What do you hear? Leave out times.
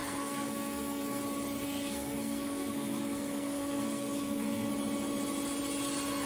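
Laguna 14BX bandsaw running with a carbide-tipped blade, milling a sycamore log as it is fed through the cut: a steady motor hum over an even noise from the blade in the wood.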